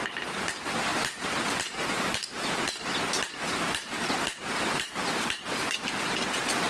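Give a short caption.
Hand hammer blows on red-hot leaf-spring steel on an anvil, forging an axe head.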